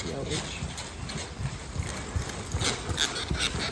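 Horse's hooves thudding irregularly on the soft dirt footing of an indoor arena as it walks up and comes to a halt.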